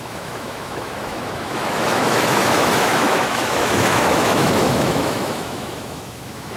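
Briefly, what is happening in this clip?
Sea waves breaking and washing up a beach.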